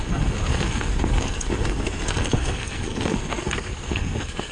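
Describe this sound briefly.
Mountain bike descending a dirt and leaf-littered trail at speed: tyres rolling over the ground with frequent clicks and knocks of the bike rattling over roots and stones, and wind rumble on the camera microphone.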